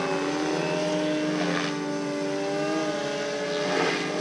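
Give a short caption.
Flex Cap 232 RC aerobatic model plane flying, its motor and propeller giving a steady buzz whose pitch rises and falls with the throttle.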